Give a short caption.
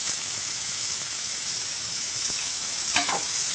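Amaranth greens sautéing in olive oil in a pan, a steady sizzle.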